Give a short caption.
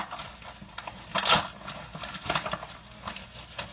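A mail package being opened by hand: irregular tearing, cutting and crinkling of packaging.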